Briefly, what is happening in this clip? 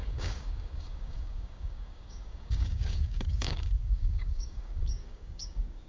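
Outdoor wilderness ambience with small bird chirps.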